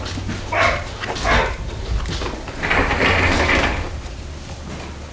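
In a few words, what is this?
puppy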